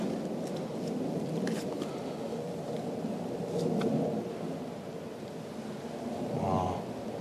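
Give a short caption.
Steady low rumble of an airplane passing overhead, loud.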